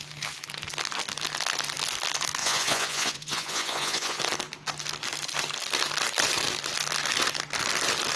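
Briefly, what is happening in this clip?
Clear plastic bags of diamond-painting drills crinkling and rustling as they are handled, a continuous run of small crackles.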